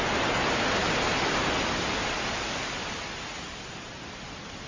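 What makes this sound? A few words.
sea waves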